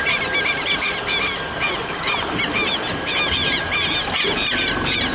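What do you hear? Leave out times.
Outdoor ambience of many birds calling in a dense, continuous chorus of rapid repeated high calls, over a steady high tone.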